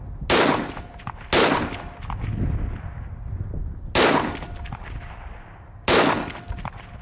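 Four rifle shots from an AR-15: two about a second apart, then two more spaced about two seconds apart, each followed by a trailing echo.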